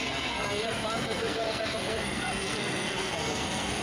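Steady background noise of an industrial workshop, with indistinct voices mixed in.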